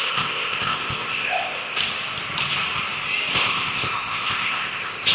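Echoing sports-hall ambience: players' voices and chatter with a few scattered ball thumps on the gym floor.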